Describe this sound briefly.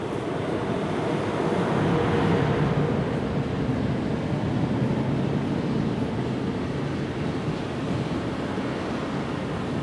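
Electric-hauled Intercity train rolling past.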